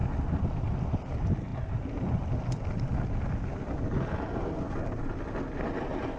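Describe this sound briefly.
Wind buffeting the microphone while a mountain bike rattles down a loose dirt-and-gravel trail, its tyres crunching over the surface.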